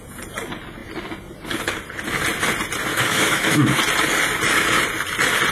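Prawn crackers being crunched and chewed close to the microphone: an uneven crackling of small crisp snaps, heaviest in the second half, with a brief low hum from the eater about two-thirds of the way through.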